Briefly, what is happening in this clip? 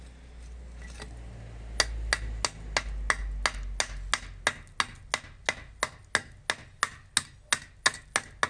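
Club hammer tapping a small steel chisel into a hollow clay brick, in runs of quick, sharp metal-on-metal knocks, scoring a cutting line.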